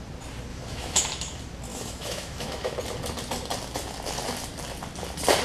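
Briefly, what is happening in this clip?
A small plastic parts bag crinkling and crackling as it is handled and opened, with many small clicks and two louder crackles.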